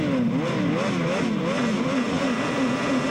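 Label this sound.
motorcycle engine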